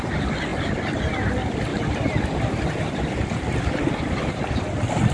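Steady rushing of wind and choppy sea, mixed with the wingbeats and splashing of a large flock of seabirds flying low over the water, with a few faint calls.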